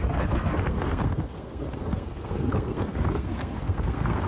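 Wind buffeting the microphone on a moving motorcycle, with the bike's engine running underneath: a loud, rough rumble.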